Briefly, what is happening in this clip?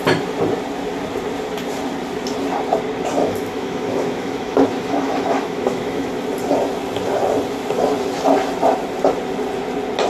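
Wooden spatula stirring and scraping thick masala with chopped coriander in a nonstick kadai, with many short knocks and clicks against the pan.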